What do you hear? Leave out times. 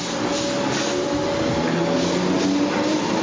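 Southern Class 377 Electrostar electric multiple unit pulling away and gathering speed.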